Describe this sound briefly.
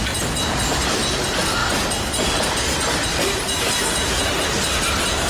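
Freight train's boxcars rolling steadily past at close range, steel wheels clattering on the rails. A grade-crossing bell rings continuously above the train noise.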